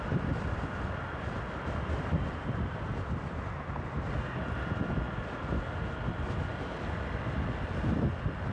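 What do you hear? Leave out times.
Wind buffeting the microphone on a moving 150 cc motorcycle, a loud gusty rumble over the steady road and engine noise of the ride.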